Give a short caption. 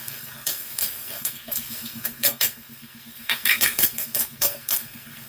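Metal spatula scraping and knocking against a steel wok while stir-frying chopped cabbage.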